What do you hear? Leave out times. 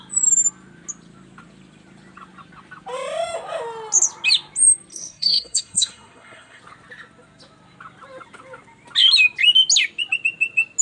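Orange-banded thrush (anis cendana) singing in scattered phrases of varied whistles, sliding notes and trills.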